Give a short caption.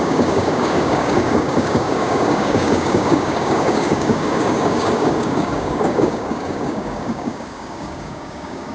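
Southeastern electric multiple-unit trains passing through the station: steady rolling noise with wheels clattering over rail joints, first from a Class 465 Networker.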